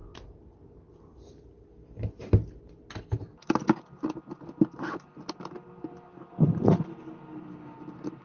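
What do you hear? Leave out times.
Irregular small clicks, taps and light rattles as a plastic instrument enclosure, circuit boards and cables are handled and fitted together during assembly.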